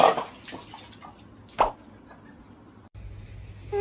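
Water splashing and plopping in a bowl as a husky puppy plays in it: two sharp splashes about a second and a half apart, with small drips between. Near the end a steady humming tone with overtones begins.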